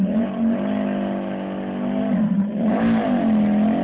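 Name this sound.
motorcycle engine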